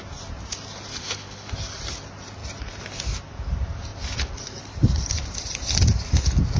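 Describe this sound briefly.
Paper rustling and crinkling as a handmade paper blind bag is handled and opened, with short crackles throughout.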